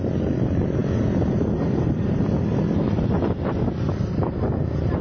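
Loud, steady wind noise buffeting a phone's microphone, with the low rumble of a moving vehicle mixed in.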